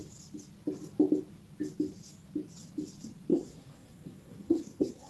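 Marker pen writing on a whiteboard: a run of short, separate strokes, about three a second, as figures are written out.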